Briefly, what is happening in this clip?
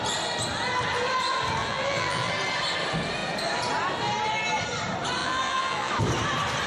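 Basketball game sounds in a large echoing gym: a ball bouncing on the hardwood floor and sneakers squeaking in short gliding squeals as players run, over a steady crowd murmur with voices.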